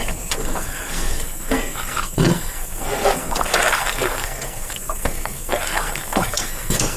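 Water sloshing and splashing around a large alligator's tail as its body is hauled over the side of a boat, with irregular knocks and scrapes of the body against the boat's side.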